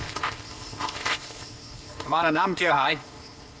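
Crickets chirping steadily in a drama's soundtrack. About two seconds in, a voice briefly speaks a few words over them.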